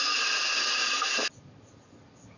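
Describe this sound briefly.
Benchtop milling machine's spindle running with a steady high-pitched whine as a small twist drill bores into a metal part held in the vise.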